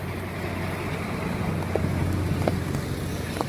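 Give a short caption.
Steady low engine hum of street traffic.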